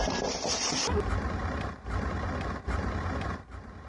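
Metal objects clattering and ringing as they hit a concrete floor, dying away over about the first second. It is followed by a steady low rumble that stops shortly before the end.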